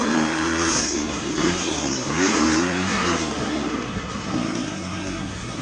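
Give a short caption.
Dirt bike engine revving up and down over and over as the rider accelerates, shifts and backs off.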